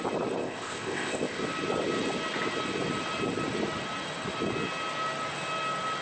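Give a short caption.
Jet airliner engines whining steadily at the airport, several high tones held over a fluctuating rumble. The rumble comes and goes in uneven gusts, like wind buffeting the microphone.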